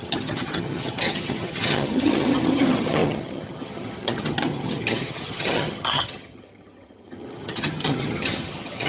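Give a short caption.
Bottle-return machine taking glass beer bottles: its motor hums steadily as each bottle is drawn in, with many glass clinks and clacks, and a few brief pauses between bottles.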